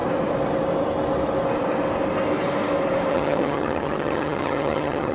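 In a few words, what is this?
blowtorch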